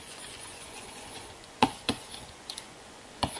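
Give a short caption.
Scattered sharp plastic clicks and taps, several in quick pairs, from painting with a stylus on a Wacom Cintiq pen display, over faint room hiss.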